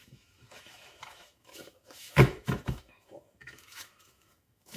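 Sheets of scrapbooking paper being shuffled and moved, a series of short rustles with a sharper thump about halfway through as a stack is shifted.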